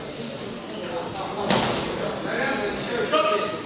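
Men's voices calling out over an amateur boxing bout, with one sharp slap of a gloved punch landing a little under two seconds in.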